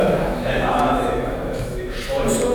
Apartment der Kunst, Munich - In the gallery
Walking in and outside the gallery space, Openning